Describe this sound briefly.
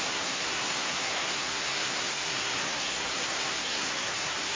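Waterfall of Piney Creek Falls: a steady, loud rush of falling water. Its level and tone change abruptly a few times.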